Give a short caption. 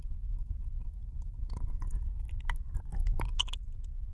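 Ear licking on a binaural microphone's right ear: wet, clicky licks and smacks over a steady low rumble of contact with the mic ear.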